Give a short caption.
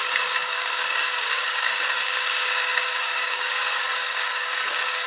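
Thick coconut-milk sambal bubbling in an aluminium pot, with many small pops and ticks as a wooden spatula stirs it, over a steady hiss that carries a constant tone.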